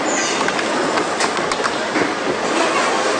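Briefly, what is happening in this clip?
Car assembly-line factory noise: a steady mechanical din with scattered clicks and clanks of parts being fitted, opening with a short loud hiss.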